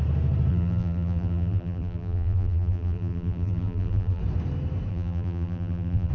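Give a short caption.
Diesel drivetrain of a VDL Berkhof Ambassador city bus with a Voith automatic gearbox, heard from inside the passenger cabin while the bus is under way.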